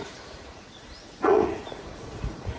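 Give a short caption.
A Great Pyrenees barking.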